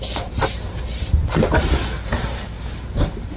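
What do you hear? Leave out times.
Bedding being handled: a sheet swishing and rustling as it is shaken out and spread, with a few thumps as pillows are put down on the bed.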